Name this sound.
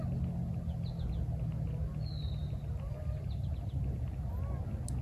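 beaver kit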